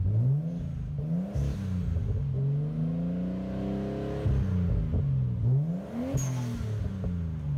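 Nissan Skyline R32 GTS-t's turbocharged RB20DET straight-six heard at the tailpipe, revved from idle: a few quick blips, a longer rev held near the top, then one more rise and a slow fall back to idle. The exhaust runs a test pipe in place of the catalytic converter. A short hiss comes twice, at the tops of revs.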